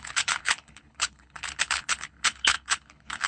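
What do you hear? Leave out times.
Plastic 3x3 Rubik's Cube being turned rapidly by hand, its layers clicking and clacking in quick runs with short pauses, as the last (yellow) layer is being solved.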